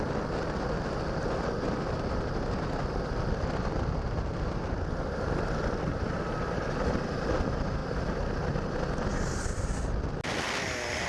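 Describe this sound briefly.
Suzuki Gixxer single-cylinder motorcycle running at road speed with wind rushing over the microphone.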